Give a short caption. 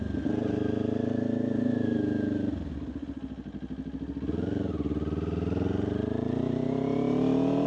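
Kawasaki Ninja 400's parallel-twin engine accelerating up through the gears: the pitch climbs and drops sharply at each upshift, holds steady at a cruise, eases off briefly.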